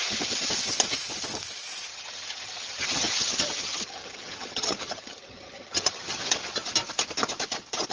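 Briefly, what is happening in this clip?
Hot oil sizzling in a pan as finely chopped ingredients fry and are stirred with a spatula.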